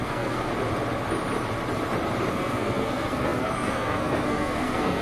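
Metal lathe running, spinning a DC motor rotor while it is turned down: a steady machine noise with a faint constant high whine.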